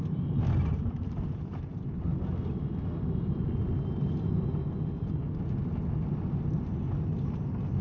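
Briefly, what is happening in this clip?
Airbus A330-300 heard from inside the cabin on landing: a steady, loud low rumble of engines and airflow.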